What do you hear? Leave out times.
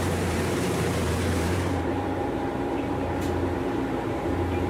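High-speed passenger ferry's engines running steadily under way, a constant low hum with a few held tones.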